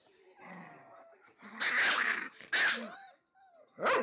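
Dogs scuffling: loud harsh snarling and yelping bursts, the biggest about two, three and four seconds in, with short whimpers between, as an adult dog pins and corrects a puppy.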